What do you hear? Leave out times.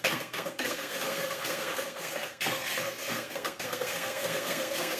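Metal wire whisk beating pancake batter in a red plastic bowl: a fast, continuous scraping and clicking against the bowl.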